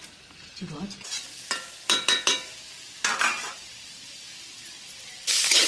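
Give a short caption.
Bitter gourd and potato slices frying in oil in a steel kadhai.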